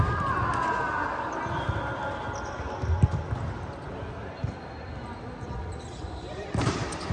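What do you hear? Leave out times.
Volleyball rally on an indoor court: a volleyball being struck and hitting the floor in several sharp slaps and thuds, with players shouting calls between them.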